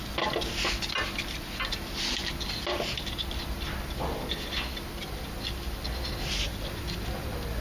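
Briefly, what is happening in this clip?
Small clicks and fiddly handling noises of wires being pushed into the plastic terminal tabs on the back of a hot tub circulation pump, with scattered sharp clicks.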